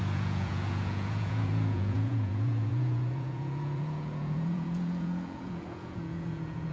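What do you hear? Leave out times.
Lamborghini Aventador SVJ's naturally aspirated 6.5-litre V12 running at low revs as the car rolls slowly past.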